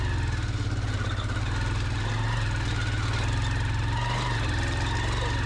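Motorcycle engine running steadily at low speed while the bike rides over a rough, rocky dirt road, a continuous low rumble.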